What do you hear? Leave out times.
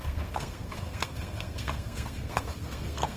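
Horses' hooves clip-clopping in sharp, irregular strikes over a low, steady rumble.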